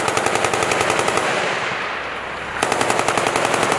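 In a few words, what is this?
machine gun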